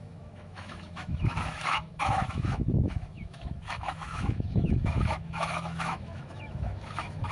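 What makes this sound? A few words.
trowel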